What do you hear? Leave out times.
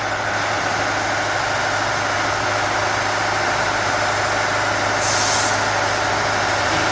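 Heavy engine running steadily.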